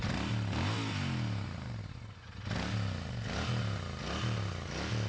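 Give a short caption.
Royal Enfield Interceptor 650's parallel-twin engine being revved through its exhaust, in repeated quick blips whose pitch rises and falls.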